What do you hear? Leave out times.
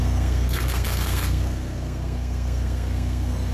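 Hobart Handler 125 flux-core MIG welder striking its arc on quarter-inch steel plate.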